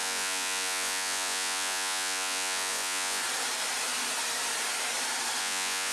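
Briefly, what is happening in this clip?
A steady, unbroken hiss that holds the same level throughout, with a faint hum underneath.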